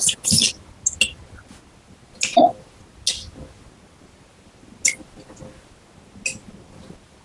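A few short, scattered clicks and rustles from hands handling a folded paper flower close to the microphone, with dead silence between them, as in a video call's noise-gated audio.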